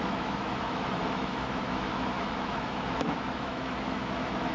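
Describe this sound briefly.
Old wooden lapboard siding being pried off a shed wall with a flat pry bar.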